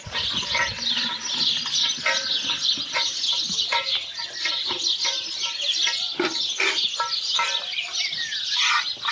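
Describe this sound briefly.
Milk squirting from a cow's teats into a steel bucket during hand milking, in rhythmic hissing spurts.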